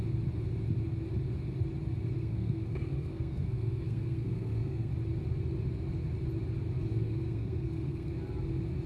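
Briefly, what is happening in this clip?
Steady low rumble inside a jet airliner's cabin as it taxis, its engines at idle, with a few steady droning tones under it.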